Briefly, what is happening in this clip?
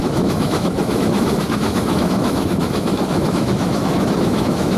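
Passenger coach of a steam-hauled train running along the line, heard from an open carriage window: a steady, continuous rumble of wheels on the rails with a hiss of passing air above it.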